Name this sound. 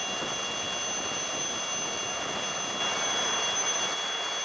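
helicopter engine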